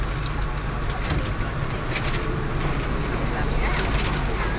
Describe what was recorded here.
from Laoxime Station to South Xizang Road Station, Binaural recording, Zoom H6+ Soundman OKM II